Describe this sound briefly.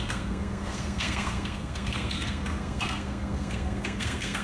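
Light, irregular taps and clicks of a fingertip on a smartphone's touchscreen, over a faint steady electrical hum.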